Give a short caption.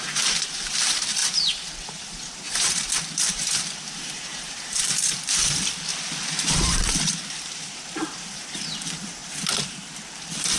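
Irregular rustles and sharp clicks from the grass nest and surrounding leaves as a red-whiskered bulbul moves about at its nest.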